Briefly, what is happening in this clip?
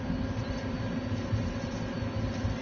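60-watt fiber laser marker running with a steady machine hum, while the beam ablates the painted sledgehammer head with a high hiss.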